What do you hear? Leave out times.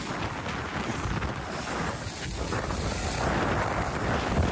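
Wind rushing over the microphone and a snow tube hissing and scraping over packed snow on a fast run down a tubing lane.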